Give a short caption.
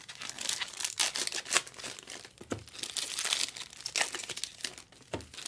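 Packs of 2023 Topps Allen & Ginter baseball cards being torn open, their wrappers crinkling in irregular bursts.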